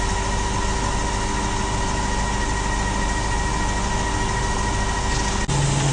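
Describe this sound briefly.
Bench-mounted polishing motor running steadily with a grey abrasive wheel buffing a chrome ratchet, a steady hum over a rushing hiss.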